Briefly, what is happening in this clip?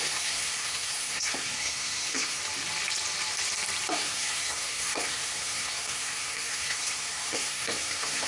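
Besan-battered taro (arbi) pakoras deep-frying in hot oil in a kadai: a steady sizzle, with occasional knocks of a wooden spatula against the pan as they are turned.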